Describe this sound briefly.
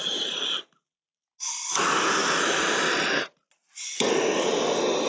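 Handheld propane torch burning with a loud, steady hiss as its flame is played on grease-soaked firewood to light a campfire.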